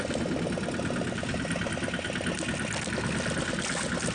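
Fishing boat's engine idling with a rapid, even beat. A few short water splashes in the second half as a large stingray is hauled up to the surface beside the hull.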